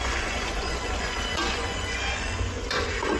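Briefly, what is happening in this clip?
Meat sizzling as it fries in a steel kadai.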